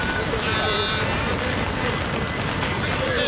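Players shouting short calls across the pitch: a brief call about half a second in and more voices just before the end, over a steady background hiss.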